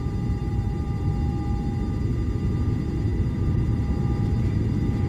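Cabin noise of a Boeing 737-800 taxiing after landing: a steady low rumble from the CFM56 engines and the airframe, with a few thin steady tones above it. One of these tones fades out about one and a half seconds in.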